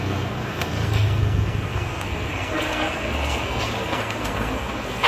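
Steady low vehicle rumble, with a short horn toot about three seconds in and a few light knocks.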